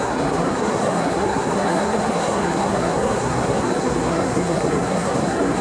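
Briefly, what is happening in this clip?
Paint spray booth's ventilation fans running: a steady roar of moving air with a faint high whine.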